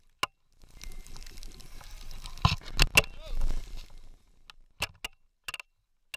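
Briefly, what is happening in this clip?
Snowboard sliding through powder snow.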